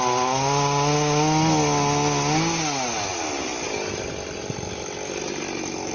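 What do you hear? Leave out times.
Tanaka ECV-5501 two-stroke chainsaw running at full throttle through a log, its pitch wavering slightly under load.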